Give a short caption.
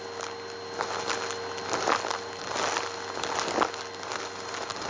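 Bissell Purple Helix vacuum running steadily, its open hose sucking up a pile of lint, glitter and confetti.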